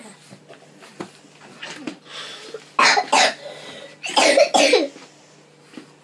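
Pug coughing: two harsh coughs about two and a half seconds in, then a quick run of several more a second later, with fainter breaths between.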